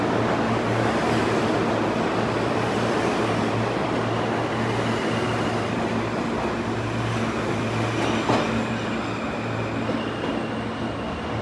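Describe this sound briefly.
R160 subway train pulling out and running past the platform.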